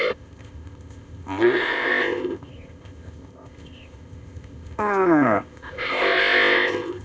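Cattle in a walking herd mooing: four short calls, each under a second, the pitch rising and falling within each call.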